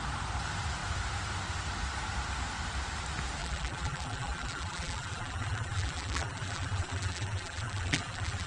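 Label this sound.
siren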